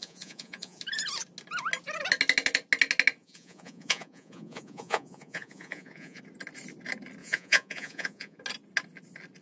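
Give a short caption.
Clicks and knocks from hands working a plastic switch enclosure and a rotary switch.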